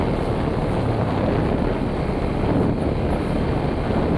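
Motorcycle under way: steady wind rush on the camera microphone, with the engine running underneath.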